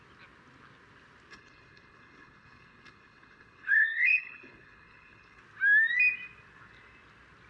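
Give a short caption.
Eurasian curlew calling.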